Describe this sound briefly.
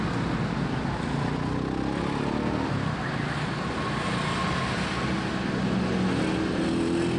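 Road traffic.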